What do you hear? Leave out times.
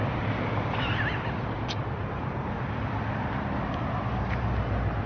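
Steady noise of road traffic on the street.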